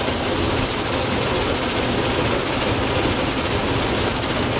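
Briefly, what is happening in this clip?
Ryko Softgloss XS soft-touch car wash working on a car, heard from inside the cabin: cloth brushes scrubbing and water spraying against the body make a steady, dense rush with a low rumble underneath.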